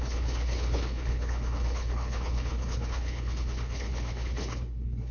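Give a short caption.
Badger-hair shaving brush working soap lather on the face, a steady soft brushing and rubbing over skin and stubble that builds the lather.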